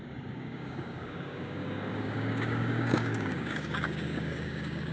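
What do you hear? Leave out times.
Jeep Grand Cherokee engine revving up and down as it drives off-road over dirt and loose gravel, with tyre noise.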